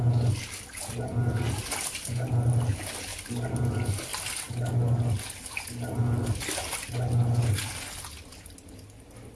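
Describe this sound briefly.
Panasonic 16 kg top-load washing machine agitating.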